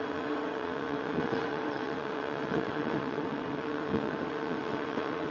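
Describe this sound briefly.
Steady drone of a container ship's engines and machinery, with a constant hum.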